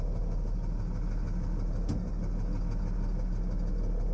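1984 Mack R600's straight-piped 237 inline-six diesel idling steadily, heard from inside the cab. A brief click about two seconds in.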